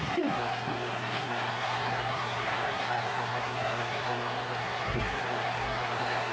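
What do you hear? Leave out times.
Steady background hiss with a constant low hum.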